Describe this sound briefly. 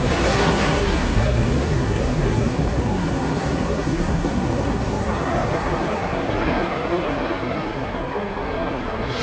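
Heavy surf.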